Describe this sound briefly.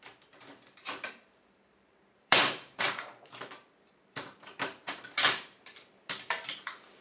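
A hammer striking an Olivetti Lettera 25 portable typewriter.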